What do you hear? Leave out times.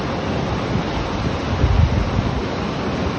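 Fast, turbulent mountain river rushing steadily over rocks, a continuous roar of water with a deep rumble underneath.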